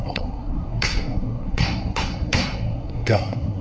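A body-percussion rhythm of about six sharp hits: finger snaps and hand slaps, two of them deeper and heavier, from slapping the leg.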